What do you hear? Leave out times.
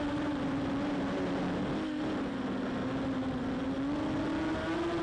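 Quadrysteria Mini Mamba 250-size racing quadcopter's motors and Gemfan 6x4 propellers whining in flight, recorded on the airframe.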